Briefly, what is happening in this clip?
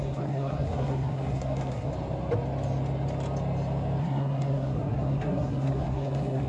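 John Deere 6420 tractor's four-cylinder diesel engine running steadily under plowing load, heard inside the cab.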